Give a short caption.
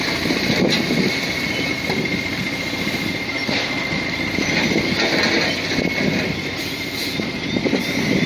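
Crawler bulldozer working: its diesel engine runs steadily under irregular small knocks, with a thin high whine that swells and fades several times.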